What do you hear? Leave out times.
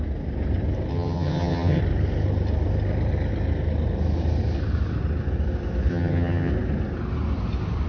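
Vehicle engine running with a steady low rumble.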